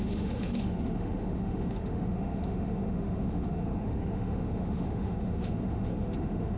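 Steady low hum and rumble of an idling car, heard from inside the cabin, with a few faint ticks.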